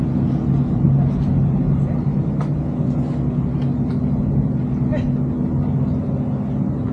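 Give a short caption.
Steady low hum of a vehicle or motor, holding several tones that shift in pitch now and then, with scattered light ticks over it.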